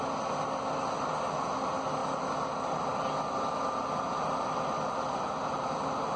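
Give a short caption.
Komatsu 895 forwarder's diesel engine and hydraulics running steadily under load, with a faint wavering whine, as the crane grapple handles logs.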